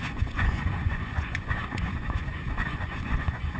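Wind rushing over the camera microphone on a horse moving at speed across grass, a steady low rumble with faint irregular thuds of hoofbeats.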